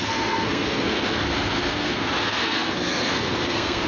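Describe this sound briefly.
CSX coal hopper cars rolling past close by: a steady rumble and clatter of steel wheels over the rail joints.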